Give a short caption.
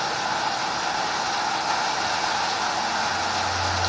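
Steady hissing noise.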